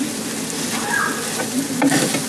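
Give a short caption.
Scrambled eggs and diced ham frying in oil in a nonstick pan, a steady faint sizzle, while a slotted spatula stirs them with irregular sharp scrapes and taps against the pan.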